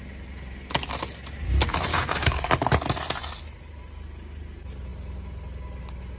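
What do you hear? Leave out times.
A car tyre rolling over cooked potatoes and crushing them.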